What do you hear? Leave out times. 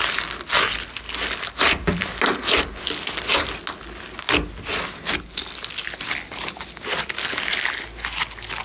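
Slime being squeezed, stretched and pulled apart by hand, giving irregular sticky pops and crackles.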